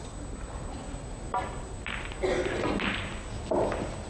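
A snooker shot: a sharp click of the cue striking the cue ball about one and a half seconds in, then several more clicks of balls colliding over the next two seconds.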